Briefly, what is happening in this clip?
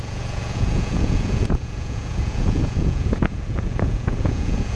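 Sport motorcycle riding at steady speed on a gravel road, its engine a steady drone under wind rushing over the helmet camera's microphone.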